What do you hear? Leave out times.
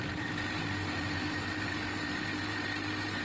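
Home-built R290 heat pump for a hot tub running steadily: a constant low hum with a steady higher tone, over the rush of its fan blowing air out fast.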